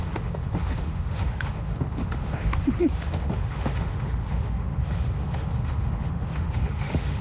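A horse trotting on grass, its hoofbeats faint and irregular, with one brief voice-like call about two and a half seconds in.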